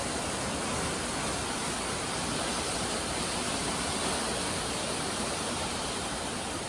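Churning seawater of a ship's wake, a steady rushing sound that fades out near the end.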